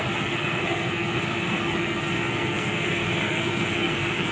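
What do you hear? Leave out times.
Docked passenger ferry's machinery running with a steady hum and a constant low drone.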